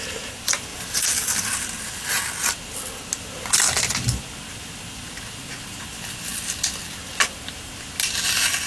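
Masking tape being peeled off a painted model aircraft by hand: faint, scattered short crackles and rustles, more of them close together near the end.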